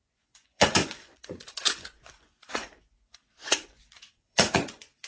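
Nerf foam-dart blasters being fired and worked in a small room: a string of short, sharp plastic clacks and pops, the loudest about half a second in and near the end.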